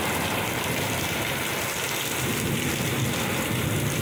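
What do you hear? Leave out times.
Torrential wind-driven rain pouring steadily in a severe thunderstorm.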